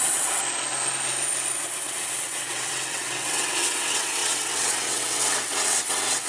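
John Deere farm stock pulling tractor's diesel engine running hard under full load as it drags a weight sled, with a high whine that slowly climbs in pitch. Near the end the engine eases off and the whine starts to fall.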